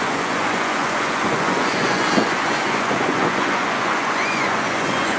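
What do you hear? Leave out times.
Steady wind rushing over the microphone, an even hiss with no gusting peaks.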